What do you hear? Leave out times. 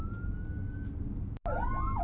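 Emergency vehicle sirens from a police-escorted convoy, heard from inside a vehicle cabin over a steady low engine and road rumble.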